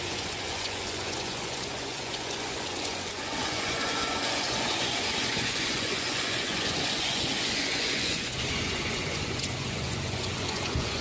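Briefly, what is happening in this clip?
Heavy rain falling and splashing on a city street, a steady hiss throughout.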